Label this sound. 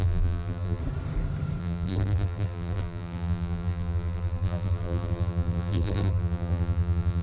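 motorcycle engine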